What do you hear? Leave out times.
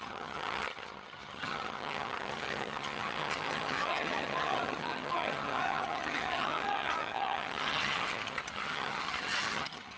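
Ice hockey play: skate blades scraping and carving on the ice, with sticks and puck clacking.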